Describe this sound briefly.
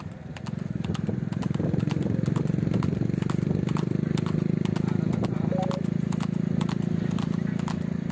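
Hooves of a Sindhi mare trotting on a tarmac road while she pulls a two-wheeled cart, a steady clip-clop.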